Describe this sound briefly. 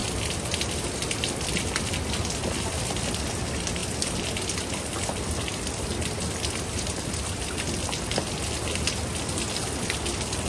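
Steady rain: an even hiss with many individual drops ticking close by.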